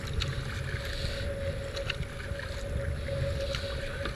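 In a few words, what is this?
kayak paddling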